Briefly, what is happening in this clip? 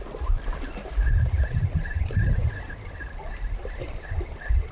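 Sea water washing up against shoreline rocks in uneven surges.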